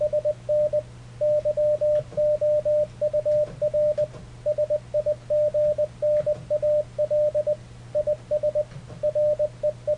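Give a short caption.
Morse code sent at 20 words per minute from a keyboard: the Icom IC-7300's CW sidetone, a single steady tone of about 600 Hz keyed rapidly on and off, with a low steady hum under it.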